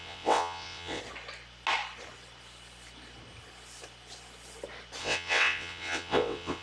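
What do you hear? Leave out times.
Hands handling cardboard trading-card hobby boxes: scattered sharp clicks and short rustles.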